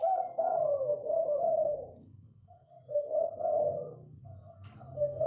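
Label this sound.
spotted dove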